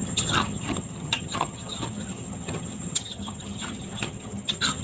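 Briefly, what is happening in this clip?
Ice cubes being crunched and chewed close to the microphone.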